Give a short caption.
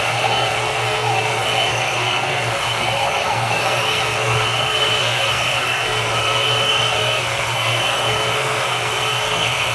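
Philco Soft Beauty Rose 1200 W hot air brush switched on.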